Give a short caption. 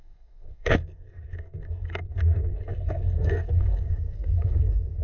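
Underwater, a speargun fires with one sharp crack.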